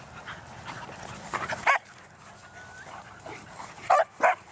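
Dogs barking during rough play: a short flurry of barks just under two seconds in, then three sharp barks in quick succession near the end.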